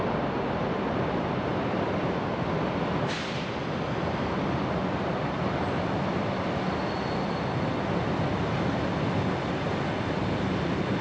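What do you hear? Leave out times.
EP2D electric multiple unit rolling into the platform with dense wheel-on-rail noise and one sharp clank.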